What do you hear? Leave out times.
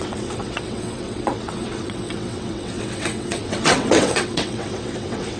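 Scattered knocks and taps as a small dog tugs a baguette wedged crosswise in a narrow gap of a wooden kitchen shelf, the bread bumping against the wood.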